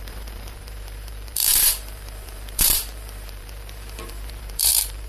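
Glass CO2 laser tube crackling and snapping as the laser is fired: three sharp crackles, about a second and a half, three and five seconds in, over a steady low hum. It sounds like high-voltage arcing, and the owner takes the tube for faulty.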